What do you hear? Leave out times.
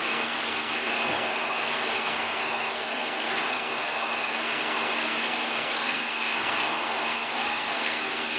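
Handheld shower head spraying water steadily: a continuous hiss.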